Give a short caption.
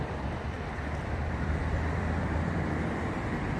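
Road traffic passing: a steady low rumble of cars that swells a little as vehicles go by.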